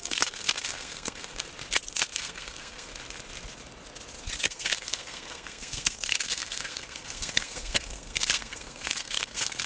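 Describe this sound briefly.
Fingers crushing and crumbling chunks of reformed gym chalk in loose powder: a continuous dry crunching and crackling with frequent sharp snaps.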